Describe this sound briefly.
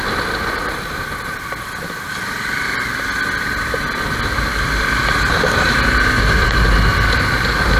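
Motorcycle engine idling steadily while stopped, with a faint steady whine.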